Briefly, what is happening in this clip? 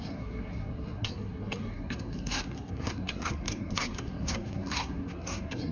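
A person eating with close, crisp chewing and crunching, many short bites and chews.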